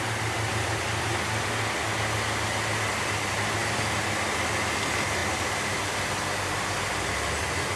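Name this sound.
bulldozer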